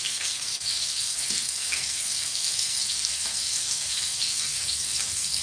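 Sliced shallots sizzling in oil in an aluminium wok on a gas stove: a steady hiss with a few faint crackles.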